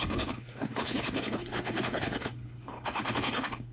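A lottery scratch-off ticket being scratched off with a coin: quick back-and-forth rasping strokes in runs, broken by two short pauses, over a faint steady low hum.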